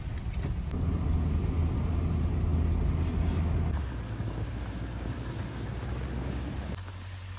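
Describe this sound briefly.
Steady low engine and road rumble of a 4x4 SUV driving, heard inside the cabin.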